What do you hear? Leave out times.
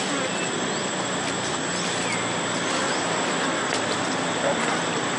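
Steady outdoor insect chorus with a thin, continuous high-pitched tone.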